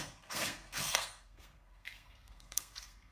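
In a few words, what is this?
cordless drill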